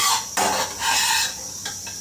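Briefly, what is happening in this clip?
Metal spoon scraping and clinking against a pan and a steel mixer-grinder jar in irregular bursts as cooked masala is scooped into the jar.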